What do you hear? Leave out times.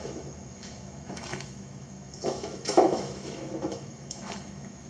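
Metal spoon clinking and knocking against a stainless steel pot while stirring soup, in irregular taps.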